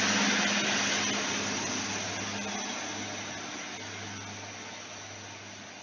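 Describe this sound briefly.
SKPL SN82 diesel railcar pulling out, its diesel engine running with a steady low hum over the noise of the moving train.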